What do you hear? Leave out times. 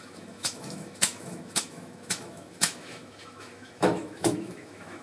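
A plastic colander of washed oysters being handled at a stainless steel sink.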